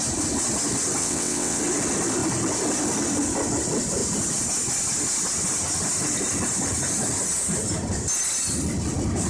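Open-top coal hopper cars of a freight unit train rolling past at close range: a loud, steady rumble and rattle of wheels on rail with a constant high hiss over it, briefly easing in the low end about eight seconds in.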